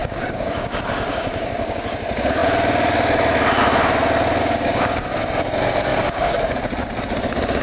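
2009 Kawasaki KLR 650's single-cylinder four-stroke engine running under way, getting louder and fuller about two and a half seconds in as the bike accelerates.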